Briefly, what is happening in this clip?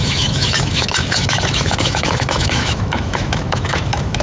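Metal spoon stirring a thick egg-and-flour batter in a stainless steel bowl, with rapid, continual clinks and scrapes of the spoon against the bowl.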